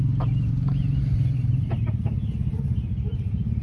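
Bantam Silkie chickens clucking softly, a few short calls in the first couple of seconds, over a steady low hum.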